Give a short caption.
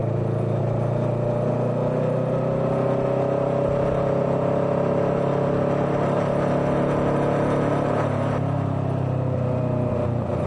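Motorcycle engine running on the move.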